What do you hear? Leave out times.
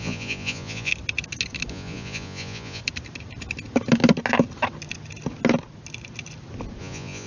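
Small screwdriver ticking and scraping in the screws of a Jumper T12 radio transmitter's plastic back case as they are backed out.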